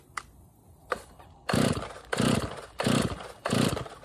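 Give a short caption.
Stihl MS311 chainsaw being pull-started: four quick pulls on the recoil starter, each a short cranking rasp, with the engine not catching. A sharp click follows the last pull.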